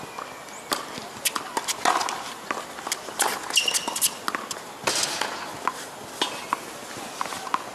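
Tennis rally on a hard court: sharp pops of racquets striking the ball and the ball bouncing, with the players' footsteps on the court. The loudest hit comes about three and a half seconds in, from the near player's racquet.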